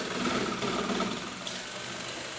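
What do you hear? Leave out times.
Corded Skil jigsaw running at its fast setting, its blade cutting plywood.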